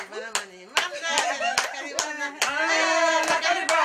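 Hand clapping in a steady rhythm, about two to three claps a second, with voices singing and calling over it. The voices grow louder after the first second.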